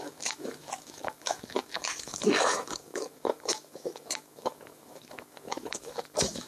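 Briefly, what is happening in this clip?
Close-miked eating of chicken feet in curry: irregular crunching, biting and chewing on the skin and cartilage, a dense run of small wet clicks and snaps, with three longer noisy sounds spaced through it.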